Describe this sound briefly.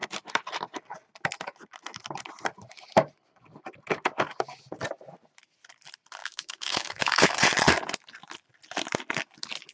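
A small cardboard trading-card box being torn open and a foil-wrapped card pack ripped and crinkled.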